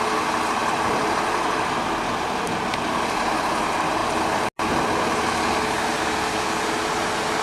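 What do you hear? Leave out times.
Steady running of a Scania truck's diesel engine, idling fast to power the hydraulics of its truck-mounted aerial platform.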